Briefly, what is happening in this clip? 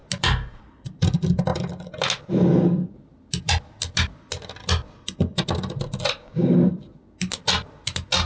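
Small magnetic balls clicking and snapping together in quick, irregular clicks as they are set into place, with a few brief rustling stretches of balls rubbing and rolling against each other.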